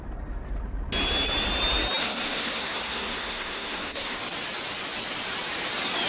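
Turbocharged pickup truck's engine at full power on a chassis dyno: a loud rushing roar with a high turbo whistle that climbs steadily in pitch, starting abruptly about a second in after a quieter low engine rumble. Near the end the whistle begins to fall.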